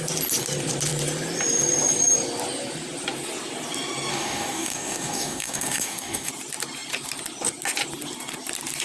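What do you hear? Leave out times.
Small plastic parts and bottle caps being handled and fitted together on a wooden table: scattered light clicks, taps and rustles.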